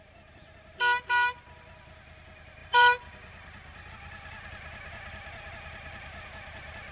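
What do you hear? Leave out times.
Stebel Nautilus air horn on a Suzuki V-Strom DL1000 motorcycle giving five short blasts.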